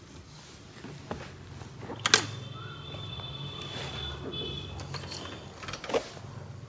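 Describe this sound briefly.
Light clicks and knocks from a small plastic pull toy and its string being handled.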